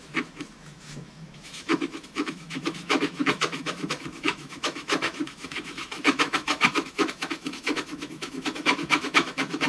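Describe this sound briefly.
Wooden stylus scratching the black coating off a scratch-art sheet in quick, dense back-and-forth strokes, filling in an area.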